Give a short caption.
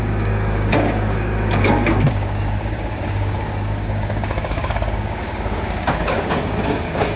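Diesel engines of a Caterpillar E70 crawler excavator and a waiting tractor running steadily, with scattered knocks and clatter as the excavator bucket digs and drops soil into the tractor's trolley.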